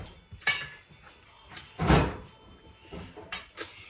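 Household objects being handled: a series of knocks and clunks, the loudest about two seconds in.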